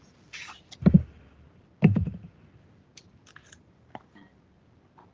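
Two dull knocks about a second apart, then a few faint clicks, picked up over a video-conference line: handling noise on a microphone or table during a pause in the call.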